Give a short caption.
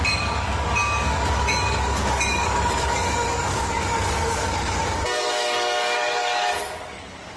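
Diesel freight locomotive's air horn sounding a series of blasts over the low rumble of the train as it approaches and passes.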